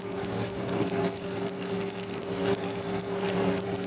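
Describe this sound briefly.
Stick-welding arc crackling steadily as a pipeline welder runs a bead around a pipe joint, over the steady drone of an engine running.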